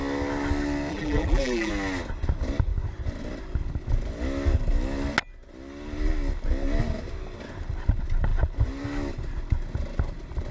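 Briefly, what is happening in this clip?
Off-road dirt bike engine revving hard through the gears, its pitch climbing and dropping again and again as the throttle is worked, over a steady rattle of the bike over rough ground.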